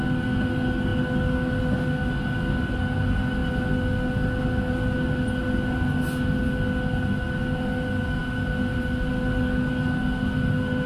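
Steady cabin hum inside a Boeing 737-700 parked at the gate before engine start: a low rumble under a constant whine at several fixed pitches, from the air-conditioning and auxiliary power unit.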